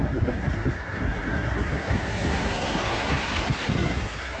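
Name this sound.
wind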